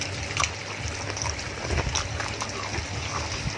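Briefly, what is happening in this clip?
A person chewing cooked beef leg meat and tendon: soft wet mouth sounds with scattered small clicks and smacks.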